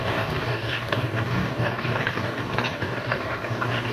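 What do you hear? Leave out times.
Batter-coated chicken strips deep-frying in hot oil, a steady sizzle full of small crackling pops, as a slotted spoon lifts pieces out.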